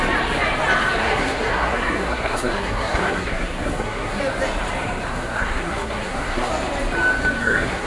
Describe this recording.
walking To MRT, Traffic Sound, Motorcycle Sound, Pedestrians on the road, Aircraft flying through, Binaural recordings, Zoom H4n+ Soundman OKM II